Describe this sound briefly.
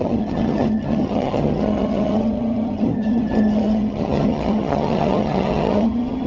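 Peugeot 306 Maxi rally car's four-cylinder engine at high revs, heard from inside the cabin.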